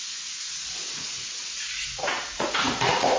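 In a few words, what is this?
air hiss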